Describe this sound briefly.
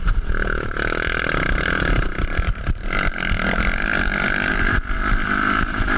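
Yamaha four-stroke dirt bike engine heard from the rider's seat, its revs rising and falling while riding a rough dirt trail, with frequent knocks and rattles from the bike going over bumps.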